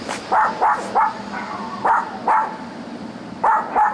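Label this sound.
dog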